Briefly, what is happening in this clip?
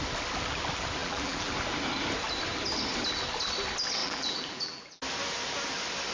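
Small creek running steadily.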